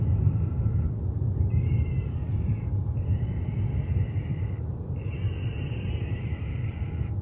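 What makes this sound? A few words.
animal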